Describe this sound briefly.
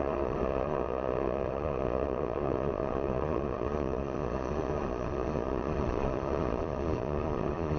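Steady driving noise of a BMW at circuit speed, engine, tyre and wind noise blended into one even rush with no clear revving or gear changes.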